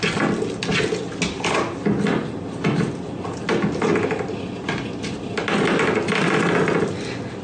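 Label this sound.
spring doorstop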